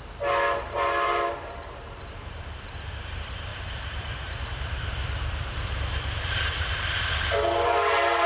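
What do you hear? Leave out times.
Horn of an Amtrak train led by P42 diesel locomotives, blown in a series of blasts as the train approaches: two faint ones early.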